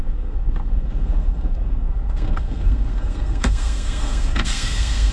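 Semi-truck diesel engine idling in the cab. About three seconds in there is a sharp click, and a second later a loud hiss of air lasting about a second, as the dash air valve is worked and the air brakes set.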